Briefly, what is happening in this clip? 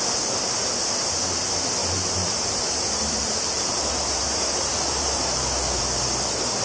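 Higurashi cicadas (Tanna japonensis).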